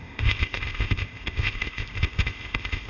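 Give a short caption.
Downhill mountain bike descending a rough dirt trail, heard from a camera riding with it: continuous rattling and knocking as the bike runs over bumps and roots, over a steady low rumble. A few brief high squeaks come through.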